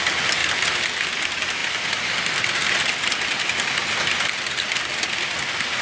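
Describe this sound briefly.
HO-scale model freight train of covered hopper cars rolling past: a steady hiss of small metal wheels on the rails, threaded with fine rapid clicking.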